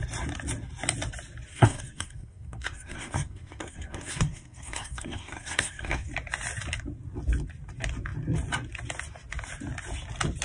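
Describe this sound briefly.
Sheet of origami paper being folded and creased by hand, with irregular crinkling, rustling and small crackles as the creases are pressed.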